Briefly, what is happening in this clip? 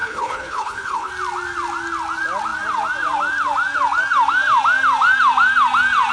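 A fire engine's siren passing.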